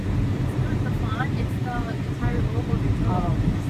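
Steady low rumble of a car's engine and tyres heard from inside the cabin while driving, with quiet talking over it.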